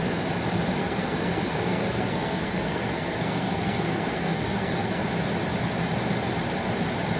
Sound effects > Objects / House appliances
A recording of my air conditioner in my room at night, can be looped